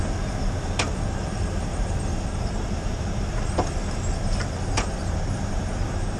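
1995 Ford Ranger engine running with a steady low rumble on a cold start in deep cold, a few light clicks about a half, three and a half and four and a half seconds in.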